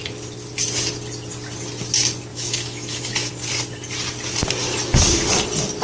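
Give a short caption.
Kittens playing on a wooden floor: scattered light clicks and taps from paws and toys.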